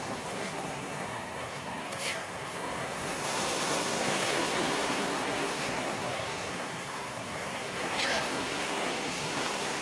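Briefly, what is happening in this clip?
Ocean surf breaking on a sandy beach.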